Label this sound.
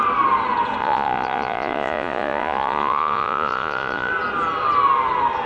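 air-raid siren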